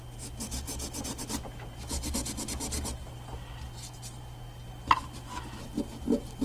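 A small brush scrubbing grime out of the aluminium brake caliper of a 1993 Honda Nighthawk 750, in two runs of quick back-and-forth strokes at about ten a second, then a sharp click about five seconds in.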